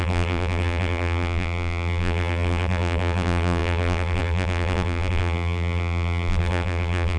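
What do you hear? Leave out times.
Rotax 912 ULS flat-four engine and propeller of an Aeroprakt A22LS Foxbat ultralight running steadily in flight, heard from inside the cabin as a loud, unchanging drone.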